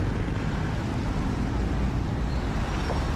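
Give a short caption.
Steady street traffic on a wet road, with car engines running and tyres passing.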